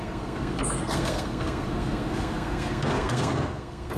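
Metal clinks from a wrench tightening the arbor nut on a brake lathe, then a heavier clunk about three seconds in, over a steady electric machine hum.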